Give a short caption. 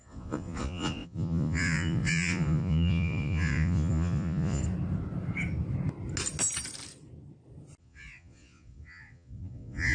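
Crows cawing a few times in the background.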